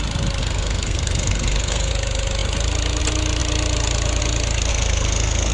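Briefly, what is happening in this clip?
Farm tractor's diesel engine running under load as it drags a leveling implement through loose soil.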